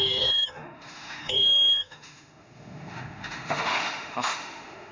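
Ultrasonic welder's 20 kHz horn run in test mode: a shrill steady whine with a low buzz beneath it. It cuts off under a second in and sounds again briefly about one and a half seconds in. Near the end come a few clinks and rustles of metal parts being handled.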